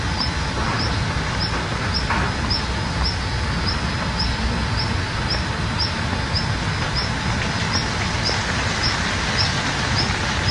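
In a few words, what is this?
chirping animal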